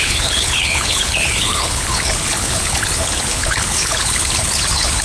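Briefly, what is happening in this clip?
Outdoor ambience of birds chirping and calling faintly.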